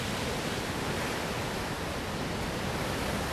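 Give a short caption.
Pacific Ocean surf breaking and washing up the shore: a continuous rushing wash of waves that swells and eases slightly in loudness.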